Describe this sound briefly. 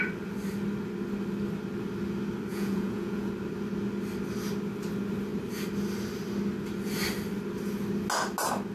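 A pair of kettlebells clanking against each other during slow repetitions of the double-kettlebell clean and jerk. Each rep gives a sharp double clank.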